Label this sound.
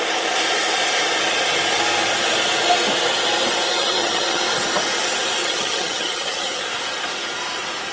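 steam locomotive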